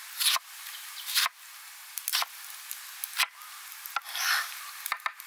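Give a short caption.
Chef's knife slicing and dicing ripe tomatoes on an end-grain wooden chopping block: a soft wet squish through the flesh.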